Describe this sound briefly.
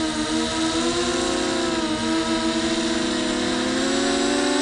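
Quadcopter's electric motors and propellers whining, heard from its onboard camera, the pitch constantly rising and falling.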